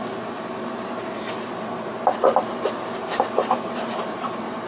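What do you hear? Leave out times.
Handling noise: scattered light clicks and rubbing sounds in three short clusters over a steady hiss.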